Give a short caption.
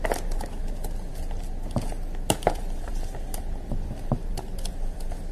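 Wires and plastic plug-in connectors of a hazard-light wiring kit being handled and pushed together: rustling and crinkling with a handful of sharp clicks scattered through, as the connectors snap home.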